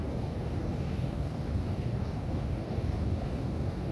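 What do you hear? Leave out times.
Waterfall and rapids pouring over rock ledges: a steady rush of water, strongest in the low range.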